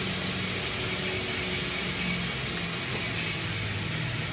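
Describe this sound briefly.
Double-head mitre saw for aluminium profiles running with a steady motor hum.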